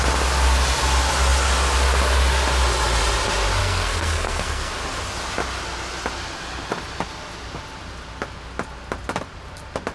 old blue plastick roof, Partizanska cesta, Maribor - rain
after heavy grey clouds were hanging above the city from morning onwards, evening brought rain